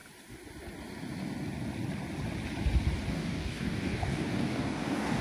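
Small waves washing in over a fine shingle beach at the water's edge, the surf swelling louder toward the end.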